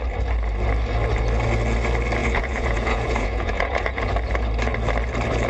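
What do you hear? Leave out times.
Trailmaster 200 XRX dirt bike's single-cylinder four-stroke engine running as it is ridden, the pitch lifting and easing a few times with the throttle. Scattered clicks and knocks from the bike going over the rough dirt trail run through it.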